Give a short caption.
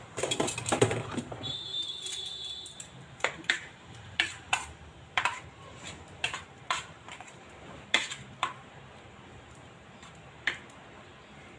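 A utensil clicking and scraping against a plate while battered cauliflower florets are tossed in dry breading mix.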